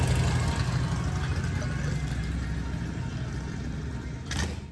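Motorcycle engine rumbling at low speed as a touring motorcycle rolls past, slowly fading. A short knock sounds near the end, then the sound cuts off suddenly.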